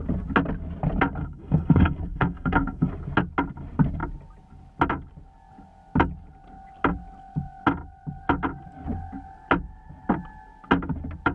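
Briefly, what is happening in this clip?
Hobie fishing kayak under way: steady rush of water along the hull with a low hum.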